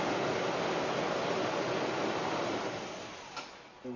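Toyota Tacoma's 4.0-litre V6 engine just started and running loud and steady at a raised idle, then dropping off over the last second. It has been started after an oil change to circulate the fresh oil.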